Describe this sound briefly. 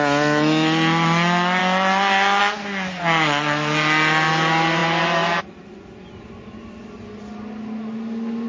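Peugeot 206 rally car at speed, its engine climbing in pitch through the gears with short dips at each shift and growing loud as it passes close.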